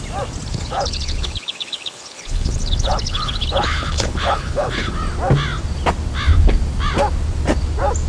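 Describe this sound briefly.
Birds calling outdoors.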